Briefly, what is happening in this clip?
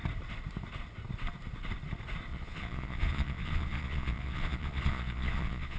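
Wind rushing over a GoPro chest camera's microphone on a galloping rider, a steady low rumble, with the Thoroughbred's hoofbeats on the dirt track underneath.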